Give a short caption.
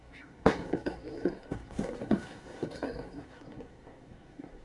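Kitten scrabbling and pouncing inside a cardboard box while batting a small ball.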